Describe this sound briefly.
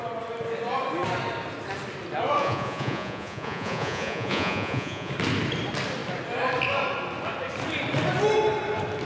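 Futsal players' shouts and calls in a large sports hall, with the ball being kicked and bouncing on the wooden floor at intervals.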